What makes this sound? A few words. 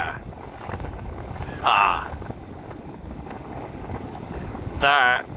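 wind noise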